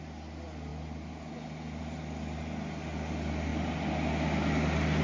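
Indian Railways WAP-4 electric locomotive and Garib Rath Express coaches approaching and passing close by: a steady low electric hum under a wheel-on-rail rumble that keeps growing louder.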